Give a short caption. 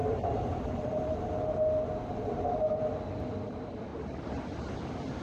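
Guangzhou Metro Line 14 train running on elevated track close by.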